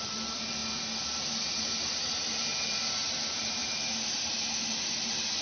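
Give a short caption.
ATC CNC router's suction-cup panel loader running while it moves an MDF sheet.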